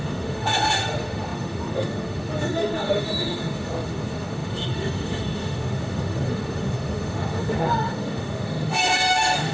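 A horn toots twice: a short blast about half a second in and a longer, louder one near the end, over indistinct background voices and a steady low rumble.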